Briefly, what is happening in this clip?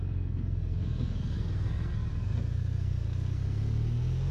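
BMW touring motorcycle engine running at road speed, with wind rush.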